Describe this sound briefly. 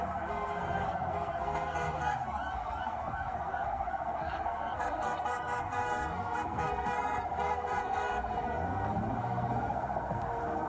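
Several vehicle sirens sounding at once.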